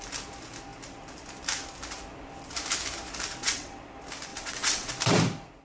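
Clacking turns of a MoYu WeiLong WR M 2021 Maglev 3x3 speedcube during a fast solve, in clusters of sharp clicks, then a loud thump near the end.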